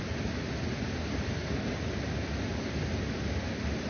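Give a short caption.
Steady rushing of a shallow river's current, an even, unbroken noise.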